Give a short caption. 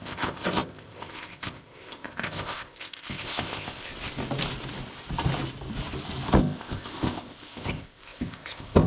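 Pedestal fan being unboxed: cardboard box flaps and plastic wrapping rustling, with scattered knocks and clatters as the plastic fan parts are handled and set on a tabletop.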